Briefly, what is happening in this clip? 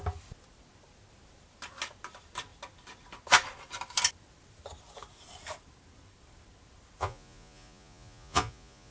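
Plastic and metal parts of a scale-model Range Rover Sport body being handled and pressed together: scattered small clicks and taps with short bits of rubbing, a few of the clicks sharp and loud.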